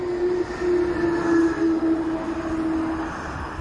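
Pilatus Railway electric rack railcar running on its steep cog track: a steady hum over a low rumble that swells from about half a second in and eases off near the end.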